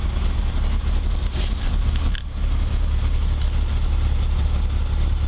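1994 Blue Bird school bus engine idling steadily, heard from the driver's seat inside the cab, with a deep, even low-end hum.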